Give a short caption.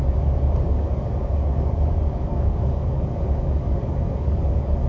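Steady cabin noise inside a CRJ-700 regional jet on descent: a deep rumble of airflow and the rear-mounted jet engines, with a faint steady hum above it.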